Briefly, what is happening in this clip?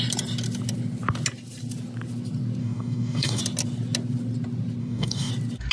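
Wrench being worked on a bolt under the transmission, with bursts of metal clinking and scraping and three sharp metal clicks, over a steady low hum.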